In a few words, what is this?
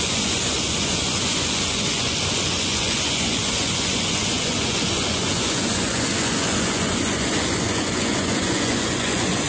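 dam outflow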